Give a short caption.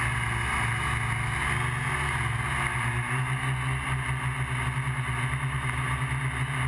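Electric motors and propellers of a MikroKopter QuadroKopter XL quadcopter, heard from the camera mounted on it.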